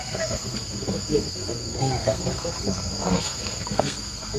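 Steady high-pitched insect chorus of crickets or cicadas, holding two unbroken tones.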